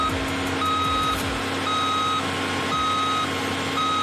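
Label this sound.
backup alarm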